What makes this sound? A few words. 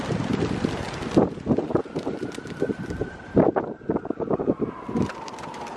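pigeon wings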